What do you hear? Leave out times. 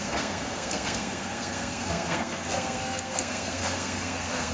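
Hyundai tracked excavator's diesel engine running under load as it tears into a wood-frame building.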